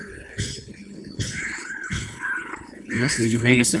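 A man's voice speaking near the end, the loudest sound. Before it, a few faint short sounds, roughly one every half second to second.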